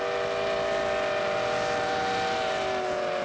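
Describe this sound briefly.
Steam whistle of narrow-gauge K-36 steam locomotive #488, blown in one long blast with several notes sounding together as a chord.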